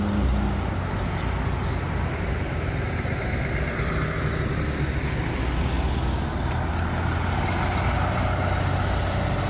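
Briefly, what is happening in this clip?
City street traffic: a steady low rumble of engines.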